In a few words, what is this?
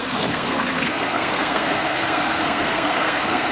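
stream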